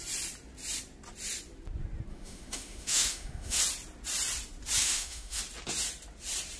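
Short grass hand broom sweeping a bare earth courtyard: quick scratchy swishes about two a second, with a short pause about one and a half seconds in.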